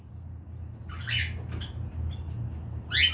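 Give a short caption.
Baby cockatiel calling.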